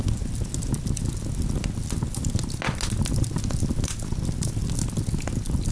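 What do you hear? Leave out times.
Wood fire crackling in a fireplace: irregular sharp pops and snaps over a low, steady rumble.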